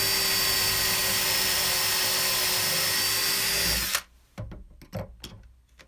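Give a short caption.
Cordless drill with a stepped pocket-hole bit boring two pocket holes through a jig into a wooden board.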